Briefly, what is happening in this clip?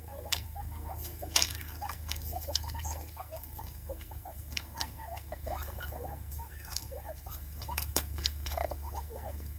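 Soft pecking, scratching and pattering of francolins feeding on seed, a dense run of small ticks with a few sharper taps, over a faint low hum.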